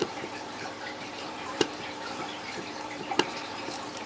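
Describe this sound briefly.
Hot soldering iron tip melting and scraping along the rough cut edge of a plastic tackle box divider to smooth it: small irregular ticks and crackles over a steady hum.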